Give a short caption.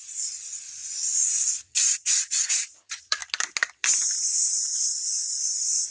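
Aerosol spray-paint can hissing in several long sprays separated by brief pauses.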